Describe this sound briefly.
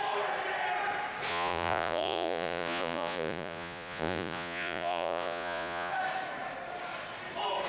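Ice hockey game sound: a continuous hubbub of voices and calls, broken by several sharp bangs and thuds of the puck, sticks and players hitting the boards.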